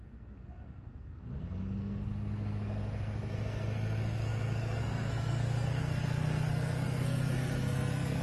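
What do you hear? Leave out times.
Old hot-rodded trucks' engines driving past one after another.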